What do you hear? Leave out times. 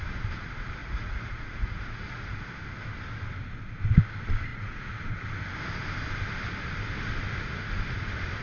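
Skis sliding and scraping over groomed, hard-packed snow with wind rushing over the camera microphone, gradually getting quieter.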